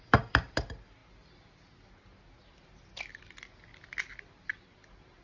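An egg cracked open with three sharp taps in quick succession, then a run of small crackles as the shell is pulled apart and the egg is emptied into the bowl.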